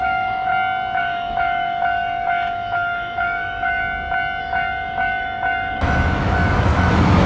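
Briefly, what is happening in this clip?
Japanese railway level-crossing bell ringing in rapid, even strikes.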